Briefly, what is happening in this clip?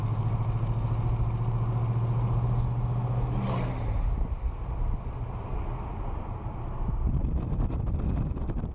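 V8 engine of a 1964 Pontiac GTO tribute convertible running steadily under way, heard from the open cabin along with wind and road noise.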